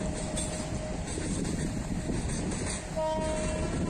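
A steady rumbling noise, with a horn sounding once for under a second about three seconds in.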